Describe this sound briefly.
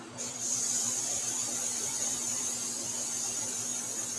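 Airbrush hissing as it sprays, cutting out briefly several times as the trigger is let off and pressed again. A steady low hum runs underneath.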